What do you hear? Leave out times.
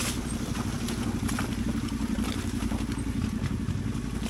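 Adventure motorcycle's parallel-twin engine running at a steady pace, with scattered light clicks and clatter over it.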